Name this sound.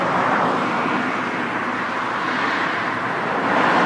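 wind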